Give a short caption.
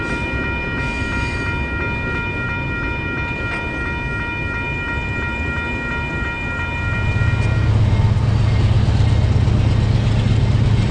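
Model freight train running by with diesel locomotive sound.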